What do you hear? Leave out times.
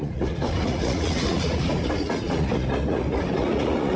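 Loaded open freight wagons on broad-gauge track rolling past close by, wheels clicking over the rail joints, with a towed diesel locomotive at the tail of the train.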